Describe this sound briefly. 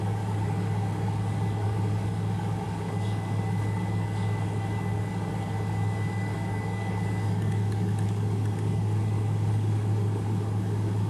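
Helicopter cabin noise in level flight.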